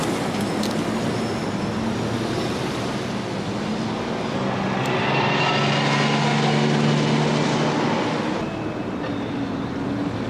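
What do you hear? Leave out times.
City street traffic: a steady bed of road noise.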